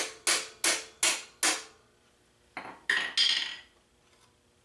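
Hammer tapping the rear axle out of a Honda CT70's wheel hub: five sharp, ringing metal-on-metal taps, about two and a half a second, then a brief clatter about three seconds in.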